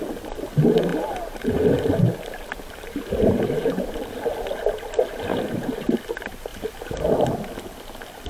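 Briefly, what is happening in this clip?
Underwater sound of water sloshing and gurgling around a camera moving through shallow water.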